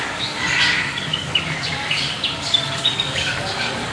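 Birds chirping: many short, high calls overlapping one another, over a steady low background hum.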